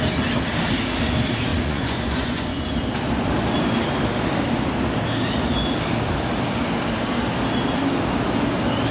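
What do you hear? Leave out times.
London Underground S Stock train pulling slowly into the platform, rumbling over the rails.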